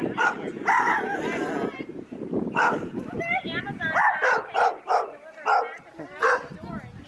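Dog barking and yipping in a run of short, sharp barks, coming closer together in the second half.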